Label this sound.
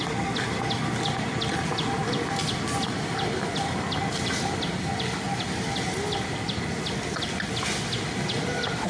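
bird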